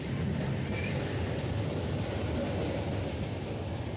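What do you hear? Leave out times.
ER9T electric multiple unit passing close by along a station platform.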